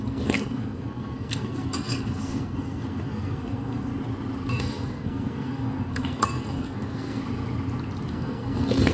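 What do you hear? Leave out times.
Metal spoon clinking and scraping against a ceramic soup bowl now and then, about a dozen separate clinks, over a steady low hum.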